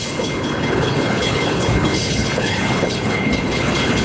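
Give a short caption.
Garbage container freight wagons rolling past close by.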